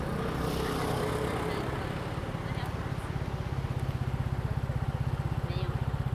厚石群礁, Liuqiu Township - the waves and Traffic Sound
Sound of the waves, Traffic Sound
Zoom H2n MS+XY
Pingtung County, Taiwan, 2 November 2014